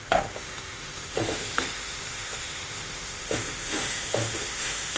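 Boiled pieces of tender jackfruit being stirred into sizzling masala in an earthenware pan with a wooden-handled ladle: a steady soft sizzle broken by about six scrapes and knocks of the ladle against the clay pot.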